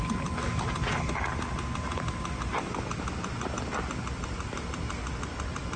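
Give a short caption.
Rapid, even ticking over a low hum from a Mercury outboard's electric oil pump being cycled from a laptop to prime the engine's oil system, with the engine not running.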